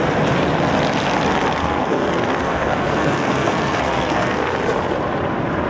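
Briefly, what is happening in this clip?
Street traffic noise: a steady rush of cars, and trams among them, going by on a city road.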